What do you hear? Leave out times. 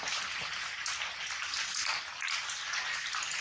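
Plastic snack wrapper crinkling and clicking in short, scattered bursts as it is handled, with a few faint high chirps in the background.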